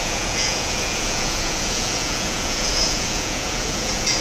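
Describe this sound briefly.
Steady, even rushing background noise in a cattle shed.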